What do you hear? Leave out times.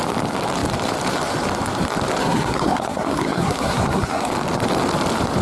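Strong gusty storm wind buffeting the microphone, with rain and the rumble of jet airliner engines.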